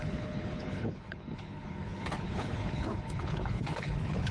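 Steady low cabin hum inside a parked Airbus A319, with scattered clicks and knocks and one sharp click about half a second in.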